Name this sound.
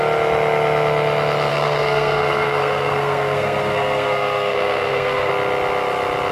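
warning siren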